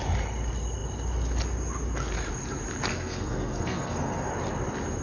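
Insects calling in one steady high-pitched tone, with a few light clicks and crunches over it.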